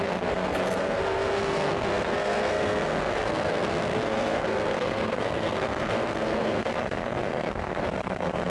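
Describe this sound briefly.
Race car engine at racing speed, heard from inside the car over wind and road noise. Its note rises and falls as it accelerates and eases off, dropping briefly a few times.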